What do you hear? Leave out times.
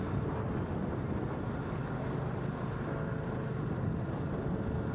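Motorcycle engine running steadily while riding at an even speed, mixed with rushing wind and road noise.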